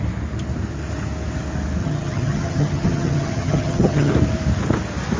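Motorboat underway: the engine running steadily with wind buffeting the microphone and the hull moving through the water.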